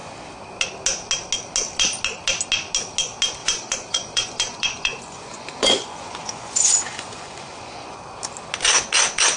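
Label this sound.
stone abrader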